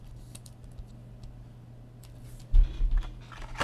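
Light clicks and rustles of trading cards being handled at a table, with one low thump about two and a half seconds in, over a faint steady hum.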